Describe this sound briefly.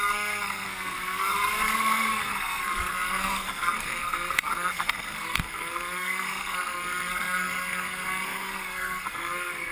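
Snowmobile engine revving up and down again and again as the throttle is worked, with a few sharp knocks along the way.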